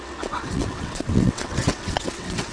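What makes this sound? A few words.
thumps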